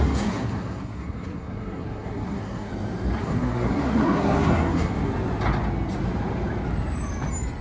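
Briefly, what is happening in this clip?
Autocar ACX Heil Freedom front-loader garbage truck's natural-gas engine running.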